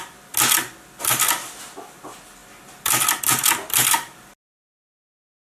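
Typewriter typing six keystrokes, each a sharp clack of a typebar striking: three about two-thirds of a second apart, a short pause with faint ticks, then three quicker ones. The sound cuts off suddenly about four and a half seconds in.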